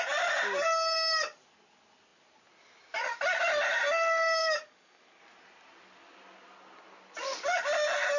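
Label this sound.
rooster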